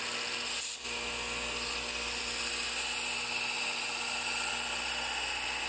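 Bench belt sander with a narrow vertical coarse-grit belt running steadily while a curved piece of wood is pressed against the belt, grinding laser-cut burn marks off its edge. The loudness dips briefly about half a second in.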